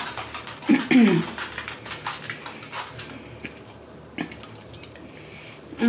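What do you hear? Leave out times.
Close-miked chewing of food.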